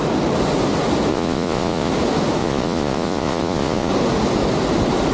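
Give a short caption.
Steady rushing of a waterfall cascading down a rock face, an even, unbroken wash of water noise.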